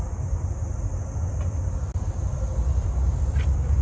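Steady high-pitched chirring of insects over a constant low rumble, with a couple of faint clicks.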